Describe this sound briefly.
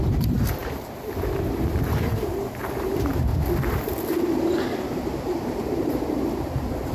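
Domestic pigeons cooing over and over, with gusts of wind buffeting the microphone several times.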